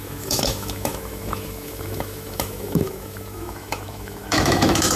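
A utensil clinking and scraping against a metal kadai as ghee-roasted grated coconut is scraped out into the payasam. There are scattered sharp clinks, a longer scrape about four and a half seconds in, and a low steady hum beneath.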